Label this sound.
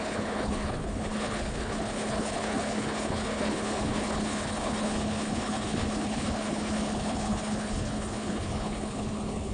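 tractor engine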